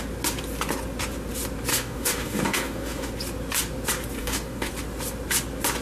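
A tarot deck being shuffled by hand: irregular, short, sharp card clicks, two or three a second.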